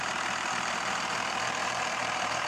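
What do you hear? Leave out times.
Cummins 5.9-litre turbo-diesel straight-six of a 1999 Dodge Ram 3500 idling steadily, hood open.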